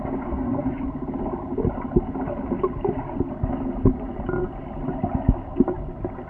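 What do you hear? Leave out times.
Pool water heard underwater: a swimmer's backstroke arm strokes sloshing and bubbling, muffled, over a steady hum.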